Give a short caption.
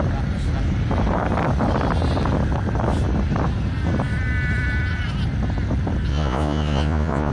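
Cape fur seal pups calling with repeated wavering, bleating cries, several in a row. Underneath is a steady low rumble of wind on the microphone.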